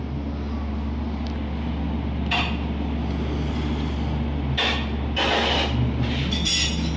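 A steady low machine hum runs throughout. Over it come a few short knocks and clinks of handling on a steel plate: one early, a cluster about five to seven seconds in, the loudest near the start of that cluster, and a faint one near the end.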